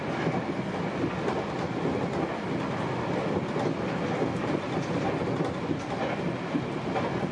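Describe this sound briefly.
Sanyo 5000 series electric train running at speed, heard from inside the front car: a steady rumble of wheels on rail with frequent small clicks from the track.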